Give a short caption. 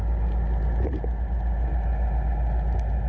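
Muffled underwater rumble of water rushing past a towed camera.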